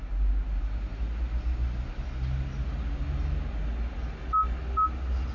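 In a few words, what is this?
touchscreen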